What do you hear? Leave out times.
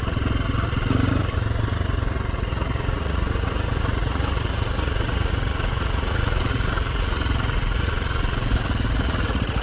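Dirt bike engine running steadily off-road, with little rise or fall in pitch.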